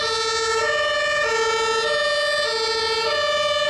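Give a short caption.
German fire engine's two-tone Martinshorn siren, alternating steadily between a low and a high note, sounding for an emergency response.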